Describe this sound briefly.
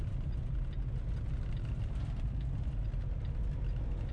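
Inside a semi truck's cab while driving: a steady low rumble of the diesel engine and road noise.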